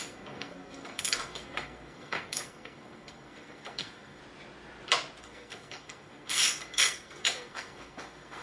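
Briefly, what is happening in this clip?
Sparse, irregular metal clicks and clinks from hand tools on a Bridgeport J-head milling machine: a socket ratchet on a swivel extension working on the head's bolts, and the head's top housing being handled.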